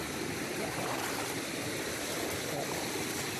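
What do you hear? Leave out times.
Shallow, clear stream running over rock ledges and stones: a steady rush of flowing water.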